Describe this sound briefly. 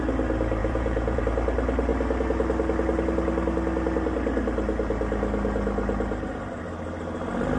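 2003 Mack RD688S dump truck's diesel engine running steadily while the hydraulic hoist raises the dump bed.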